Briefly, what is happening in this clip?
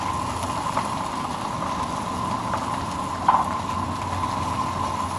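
Sausage and hash browns frying in hot oil in a pan: a steady sizzle with scattered pops and crackles.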